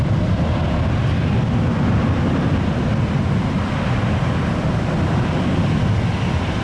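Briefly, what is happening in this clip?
Southwest Boeing 737's jet engines running at takeoff power through the takeoff roll.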